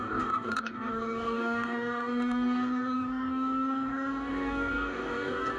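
Race car engine heard from inside the cockpit under hard acceleration. The note breaks briefly about half a second in, then climbs steadily in pitch as the car pulls down the straight.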